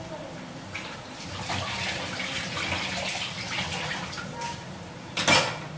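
Water running from a kitchen sink tap as hands are rinsed under it, with one brief, loud burst of noise about five and a half seconds in.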